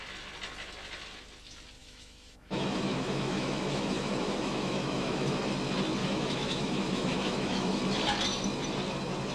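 Ore running from a chute into a mine car. About two and a half seconds in it switches abruptly to the louder, steady rattling noise of a train of loaded ore mine cars moving along the track.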